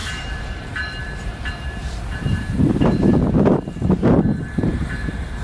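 Freight train cars rolling past, with a faint, steady high-pitched ring over a low rumble. From about two and a half seconds in, loud, irregular low thumps and rumbling take over.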